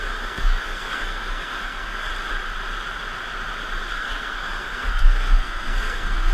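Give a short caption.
Whitewater rapids rushing steadily past a kayak, the loudness surging and falling, with a few sharp knocks.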